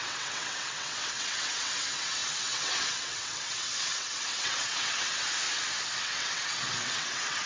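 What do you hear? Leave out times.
Portable CNC oxy-fuel cutting torch hissing steadily as its jet burns a circle through steel plate.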